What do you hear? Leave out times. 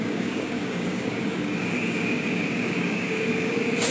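Automatic car wash machinery running steadily with water spraying against the car, heard from inside the car's cabin.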